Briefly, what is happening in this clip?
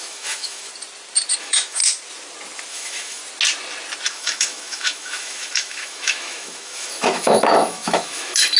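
Steel parts of a Metabo Futuro keyless drill chuck clinking and knocking together as the chuck is reassembled by hand: many light metallic clicks, with a few longer scrapes of metal sliding on metal.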